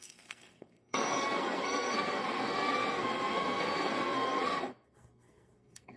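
Electric coffee grinder grinding espresso beans for about four seconds, a steady whine running through the grinding noise; it starts about half a second in and cuts off sharply.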